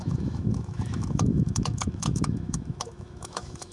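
Irregular clicks and scrapes of a small metal-tipped tool probing inside an open Rain Bird 100-HV sprinkler valve body, prying at a rock lodged in it. The rock is the owner's suspect for why the valve won't shut off.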